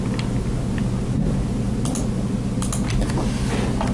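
A few scattered computer keyboard and mouse clicks, with a small cluster about two seconds in, over a low steady hum.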